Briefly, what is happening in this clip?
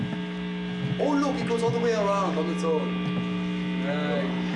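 Steady electrical hum from the band's amplified rig, a buzz with many overtones, while the electric guitar is not being played.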